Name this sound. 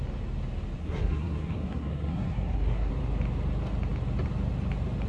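truck engine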